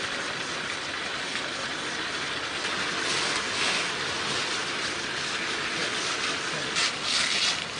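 Branches and leaves of a fruit tree rustling over a steady outdoor hiss, with a few louder swells, the loudest near the end, as fruit is picked by hand.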